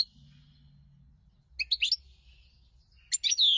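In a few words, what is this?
goldfinch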